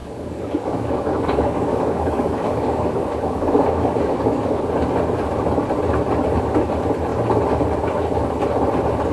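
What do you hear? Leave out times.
LG front-loading washing machine's drum starting to turn and tumbling wet laundry.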